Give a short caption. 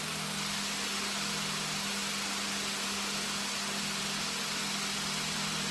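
Steady low machine hum at a constant pitch, over a faint even hiss.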